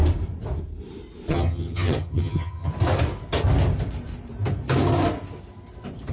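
Several separate knocks and door bangs inside a passenger railway carriage.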